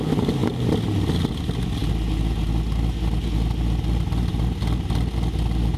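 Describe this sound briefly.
GM LS V8 with a VCM9 camshaft idling through its exhaust, with a noticeable lope that is not rough.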